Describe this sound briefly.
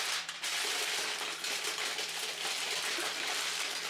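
Aluminum foil crinkling and crackling as it is pulled and pressed down over a baking pan to cover it.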